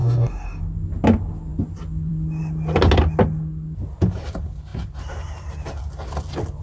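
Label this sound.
pouring powder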